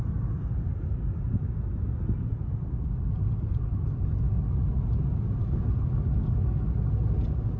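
Steady low rumble of engine and road noise inside a moving car's cabin while driving.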